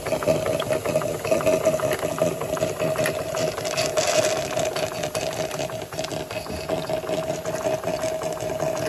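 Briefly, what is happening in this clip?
Märklin 16051 live-steam model engine, a two-cylinder compound, running steadily: a fast, even mechanical clatter from its cylinders and crank, with a steady tone underneath.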